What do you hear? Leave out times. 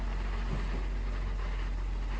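Engine of a truck-mounted concrete boom pump running, a steady low drone while concrete is pumped through the boom hose.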